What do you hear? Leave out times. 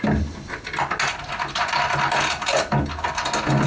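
Large steel bolts with washers being threaded by hand into an exercise bike's front stabiliser: quick, dense metallic clicking and rattling.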